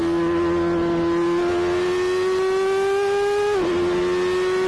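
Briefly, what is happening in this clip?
F1000 formula car's 1000 cc Suzuki motorcycle engine, heard close from the cockpit at racing speed. It is held high in the rev range, and its note breaks briefly at each quick gear change, several times, before climbing again.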